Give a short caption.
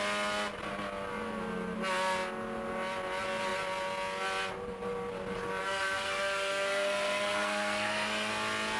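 A Honda K24A2 four-cylinder race engine in a 1999 Civic Si, heard from inside the cabin and worked hard.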